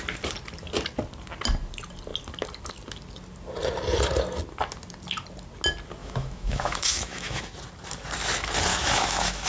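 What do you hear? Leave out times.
Mukbang eating sounds: slurping spoonfuls of borscht and crunching and chewing baguette croutons, with many short sharp clicks throughout.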